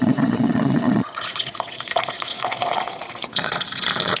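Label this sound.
pouring liquid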